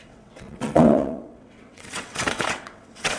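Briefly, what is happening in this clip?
Cardboard packaging and paper being handled.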